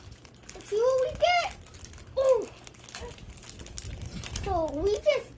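Children's voices in three short high-pitched vocal sounds, with plastic wrapping crinkling as a small toy package is pulled open.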